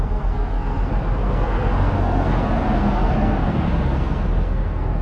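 Steady road traffic noise: the continuous rumble of motor vehicle engines and tyres.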